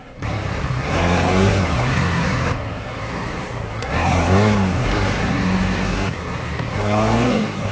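Husqvarna Svartpilen 401's single-cylinder engine being revved hard three times, the pitch rising and falling back with each throttle burst, as the rider tries power wheelies.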